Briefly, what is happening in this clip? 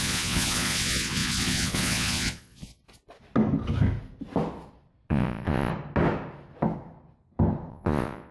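Hammer blows on a new wooden axe handle as it is driven into the axe head to seat it, in quick runs of sharp knocks.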